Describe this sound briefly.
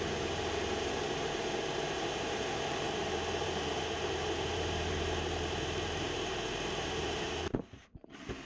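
Power drill boring a hole into a wooden bench top, the bit cutting wood steadily.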